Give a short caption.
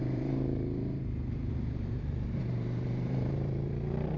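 KTM motorcycle engine heard from the rider's helmet microphone, pulling through the gears on a winding road: its pitch climbs in long sweeps and drops back at each shift or roll-off, with steadier running between.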